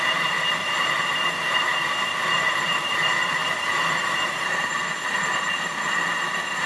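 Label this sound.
lathe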